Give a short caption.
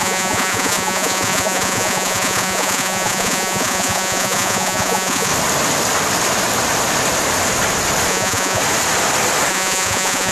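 Heavy rain pouring steadily in a storm, falling on corrugated iron roofs and fences.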